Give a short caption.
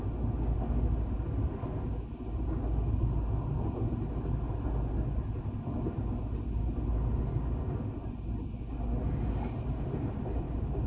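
Eidan (Tokyo Metro) 8000 series electric commuter train running between stations, heard from inside the car: a steady rumble of wheels on rail and running noise.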